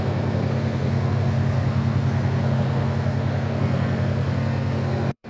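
A steady low machine hum over an even hiss, with no change in pitch; it cuts out for an instant near the end.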